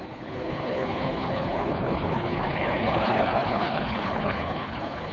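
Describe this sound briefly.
Hydrogen fuel-cell city bus pulling away from a stop and passing close by.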